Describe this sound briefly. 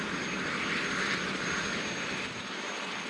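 Helicopter's turbine engine and main rotor running on the ground during startup: a rushing rotor and engine noise with a steady high turbine whine over it, swelling and easing slightly.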